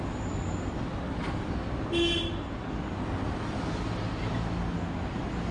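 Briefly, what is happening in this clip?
Busy street traffic rumbling steadily under background voices.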